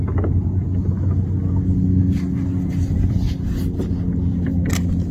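Water lapping and dripping around a kayak hull, with a few short light knocks or splashes in the second half, over a low steady hum.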